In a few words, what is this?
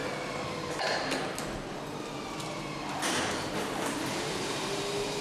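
crankshaft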